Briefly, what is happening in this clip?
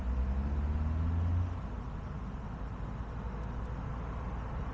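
A car driving on a city street.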